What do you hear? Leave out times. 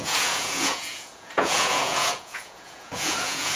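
Wide steel plastering blade scraped across a patched plaster ceiling in repeated short strokes, scraping back the set coat of compound.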